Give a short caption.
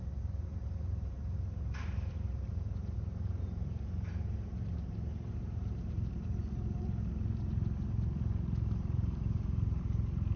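Small outboard motor on an aluminium jon boat running at low speed, a steady pitched motor hum that grows louder as the boat comes closer.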